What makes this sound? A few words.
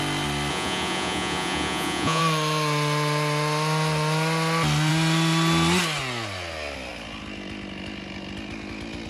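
chainsaw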